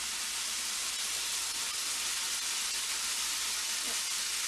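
Pot of dry lima beans and ham hock at a boil, giving a steady, even bubbling hiss.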